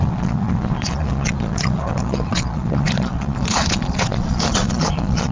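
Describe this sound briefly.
Close-up eating sounds: a mouthful of fresh green herbs bitten into and chewed.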